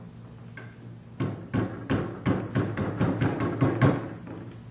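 A mallet striking a 3/16-inch steel punch to drift a pin out of an 1888 Springfield trapdoor rifle's action. It is a string of about a dozen sharp taps, roughly three a second, starting about one and a half seconds in, with the last one the loudest.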